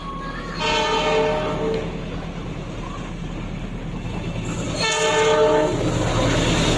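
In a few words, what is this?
train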